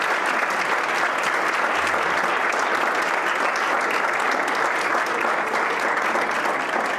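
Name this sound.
applause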